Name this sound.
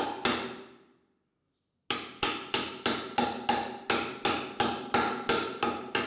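mallet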